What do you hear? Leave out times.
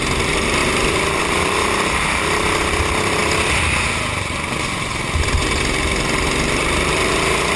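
Honda GX390 single-cylinder four-stroke kart engine heard onboard, rising steadily in pitch under full throttle and dropping back each time the throttle is lifted, several times over.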